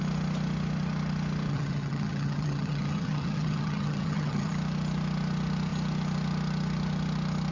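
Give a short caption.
Six-rotor agricultural spraying drone flying over a rice paddy, its propellers giving a steady, loud multi-tone hum.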